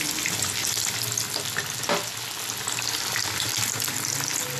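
Browned, nearly cooked fish pieces deep-frying in hot oil: a steady sizzle full of small crackles and pops, with one sharper crack about two seconds in.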